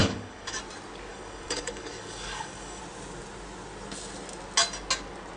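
A spatula scraping and tapping against a frying pan in a few short strokes as a paratha is turned, the loudest strokes about four to five seconds in, over a faint steady frying sizzle.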